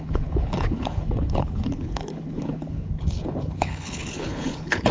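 Hands unhooking a fish from a bucktail jig: scattered clicks, scrapes and handling noises over a steady low hum. A splash comes near the end.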